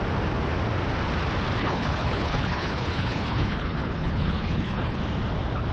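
Light single-engine plane's piston engine and propeller running steadily at landing power during the flare over the runway, with wind rushing over a camera mounted outside the cowling.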